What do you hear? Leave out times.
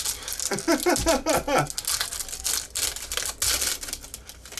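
A shiny trading-card wrapper being torn open and crinkled by hand.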